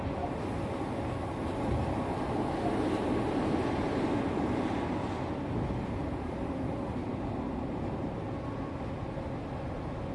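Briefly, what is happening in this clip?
Fukuoka City Subway 2000 series train running through a tunnel, heard from inside the car as a steady rumble.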